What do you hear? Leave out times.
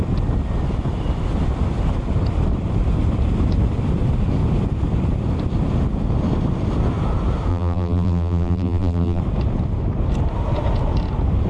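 Loud, steady wind rumble buffeting the microphone, with a few faint ticks in it.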